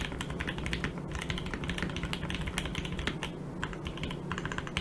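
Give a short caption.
Continuous typing on a mechanical keyboard with a clacky sound profile: a dense stream of sharp key clicks.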